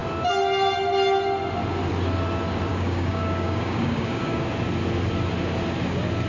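PNR CC300 diesel locomotive sounding its horn in one loud blast of about a second, starting about half a second in, while its engine rumbles steadily as it and its coaches pass through a level crossing.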